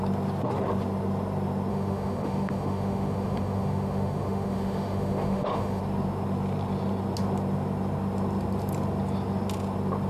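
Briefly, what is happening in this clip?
Small clicks and taps of smartphone parts and tools being handled on a workbench, with a few sharper knocks.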